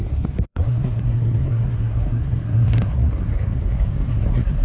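A car driving along, a steady low rumble of engine and road noise. The sound cuts out for an instant just under a second in.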